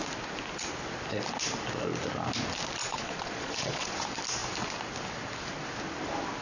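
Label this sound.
clicks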